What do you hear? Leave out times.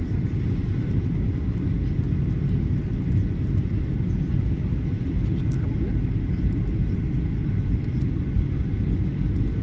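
Steady cabin noise of a jet airliner on approach to land: the turbofan engines and rushing air heard from inside the cabin as a low, even rumble.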